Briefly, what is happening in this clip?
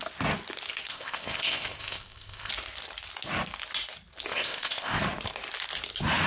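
Wet, bead-filled slime being stretched, squeezed and kneaded by hand: sticky squishing and crackling in irregular waves, full of small clicks and pops.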